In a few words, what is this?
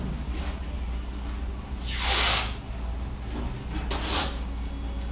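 tape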